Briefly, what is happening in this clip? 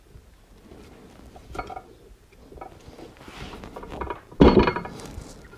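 Metal clinks and knocks from an aluminium engine crankcase cover being handled and pressed into place.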